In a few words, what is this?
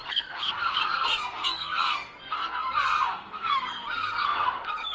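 gulls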